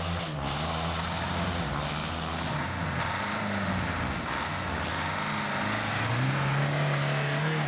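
Off-road 4x4's engine revving up and down repeatedly as it works through deep mud ruts, with a long higher rev in the second half that falls away near the end. The tyres churn and throw mud.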